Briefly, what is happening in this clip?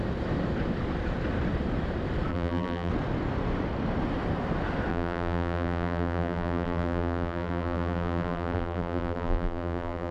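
Steady wind rushing over the microphone of a motorcycle at cruising speed, with the Suzuki Volty's air-cooled 250 cc single-cylinder engine running underneath.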